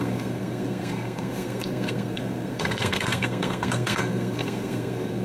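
Computer keyboard typing: a short run of keystrokes about three seconds in, then two sharper, louder key presses about a second later.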